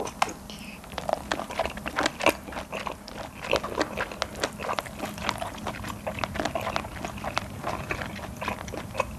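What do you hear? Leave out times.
Close-miked chewing of boiled whole octopus: a long run of short, wet biting and chewing clicks with no pauses.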